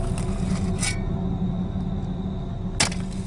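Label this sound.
shovel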